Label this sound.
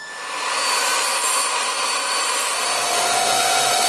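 power tool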